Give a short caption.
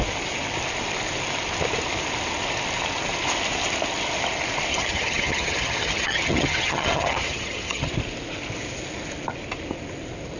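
Bacon strips frying in a nonstick skillet on an electric coil burner: a steady sizzle with scattered sharp pops and crackles of spitting fat.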